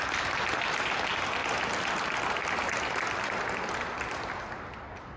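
Audience applauding. The clapping starts abruptly and dies away over the last second or so.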